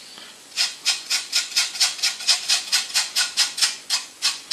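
Lemon peel being grated on a fine metal hand grater: a steady run of short scraping strokes, about four a second, starting about half a second in after a brief pause.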